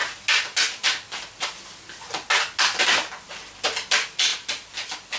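Tarot deck being shuffled by hand, overhand: a run of sharp card slaps, coming in quick groups of two or three.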